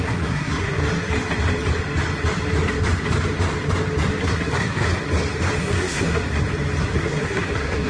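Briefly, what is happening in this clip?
A long coal train of hopper wagons rolling past close by.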